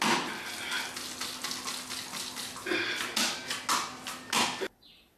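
Genfo porridge being shaped by hand in a plastic bowl: a run of soft wet slaps and knocks, with several sharper ones in the last couple of seconds, stopping abruptly about four and a half seconds in.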